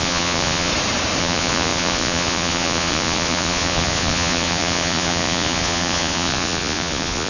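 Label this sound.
waterfall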